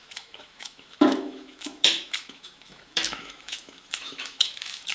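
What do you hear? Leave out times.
Close-up eating sounds: a bread roll stuffed with saucy steak is squeezed, bitten and chewed, with crackly crunching of the crust and irregular chewing clicks.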